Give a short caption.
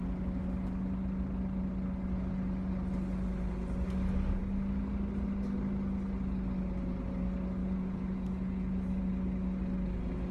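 Scania N230UD Omnicity double-decker bus heard from on board: its five-cylinder diesel engine and drivetrain run at a steady pace with a held whine over low road rumble.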